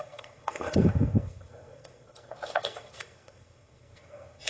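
Knocks and clicks of a power plug being handled and pushed into a voltage stabilizer about a second in, then scattered small clicks and one sharp click near the end as the unit's switch is pressed.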